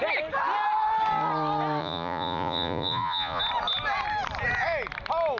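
Several voices shouting and calling out across a football field during a pass play, with one man's long held yell in the middle that falls slightly in pitch.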